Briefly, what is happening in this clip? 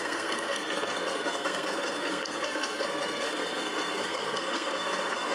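Small milling machine running.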